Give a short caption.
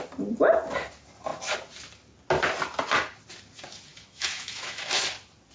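Cardboard scarf box and its paper wrapping being handled and opened: intermittent rustling and scraping as the lid comes off and the paper is pulled out.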